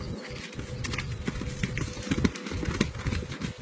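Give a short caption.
Wind rumbling on the microphone.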